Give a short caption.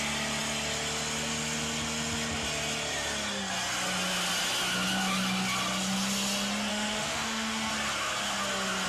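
A car doing burnouts on a dirt speedway track.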